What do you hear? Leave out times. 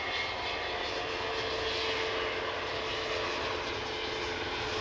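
Boeing 717's twin rear-mounted Rolls-Royce BR715 turbofans, running steadily at low power.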